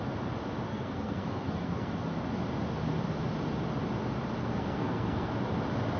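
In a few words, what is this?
background noise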